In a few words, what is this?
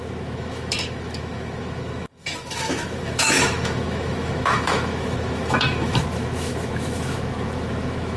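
cooking pot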